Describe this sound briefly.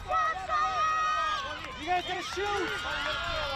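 Many voices shouting and calling across a soccer field, overlapping and coming in short bursts, with some calls held for a moment. Occasional sharp knocks sound among the voices.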